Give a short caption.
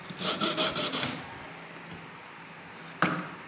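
A PVC box being sanded by hand, its edges rubbed back and forth across a sandpaper block to smooth and square them: a rough scraping in quick strokes.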